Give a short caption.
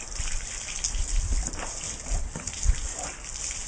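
Water from a garden hose spraying and splashing onto a puddle on wet concrete, a steady hiss with scattered patters.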